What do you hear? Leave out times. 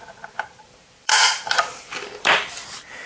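Automatic center punch snapping against a metal chassis to mark hole centres: sharp clicks with a short ring.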